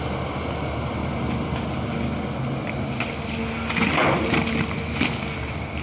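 Volvo EC210 long-reach excavator's diesel engine running steadily as the arm lifts and swings a loaded bucket of mud. A short burst of loud clanks and knocks comes about three and a half to five seconds in.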